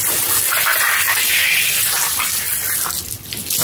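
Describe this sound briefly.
High-pressure water spray hitting a wet artificial-grass rug in a steady hiss.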